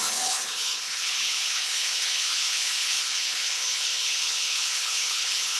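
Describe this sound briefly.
Angle grinder with a new cutoff wheel cutting through the steel grille bars of a 1933–34 Ford truck grille shell: a continuous harsh cutting noise over the steady hum of the motor, with a few brief dips.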